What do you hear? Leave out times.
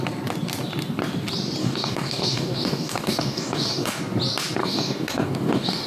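Wood fire crackling in a fire pit, with irregular sharp pops and snaps.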